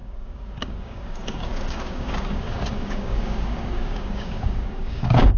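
Car cabin with a steady low rumble and scattered small clicks and rustles, then a car door shuts with a loud thud near the end.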